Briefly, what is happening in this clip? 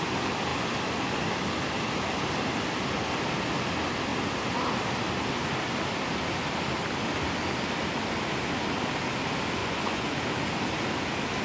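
Steady rushing of floodwater: a swollen creek in spate and muddy storm runoff pouring across the road during heavy tropical rain.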